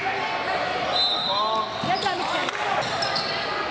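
Basketball game sound in a gym: people's voices from players and spectators, with a basketball bouncing on the hardwood floor.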